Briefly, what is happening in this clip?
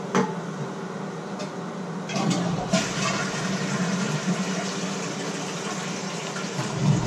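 Small clicks and knocks of metal and plastic parts being worked off a Delta shower valve's cartridge stem with a screwdriver.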